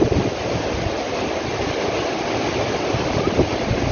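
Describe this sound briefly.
Steady roar of a waterfall pouring onto rocks and the white-water stream rushing below it, with brief louder surges a few times.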